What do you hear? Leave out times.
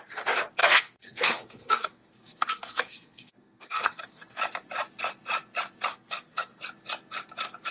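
3D-printed carbon-fibre PLA parts being handled and screwed together: irregular knocks and scrapes of hard plastic.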